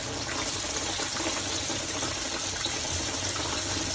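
Metal tongs clicking against a plate and pan while onion rings and sauce are spread over fried fish: one sharp click at the start, then a few light taps over a steady hiss.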